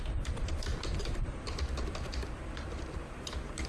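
Typing on a computer keyboard: a quick, irregular run of keystroke clicks entering a password, over a low steady hum.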